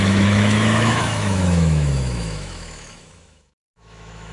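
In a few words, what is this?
car engine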